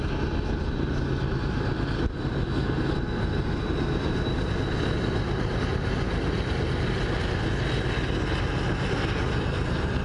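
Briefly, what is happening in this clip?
BNSF diesel locomotives sounding their air horn.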